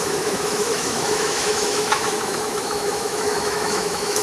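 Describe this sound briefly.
Steady rainforest ambience: a constant insect drone over a hiss, with a few faint clicks.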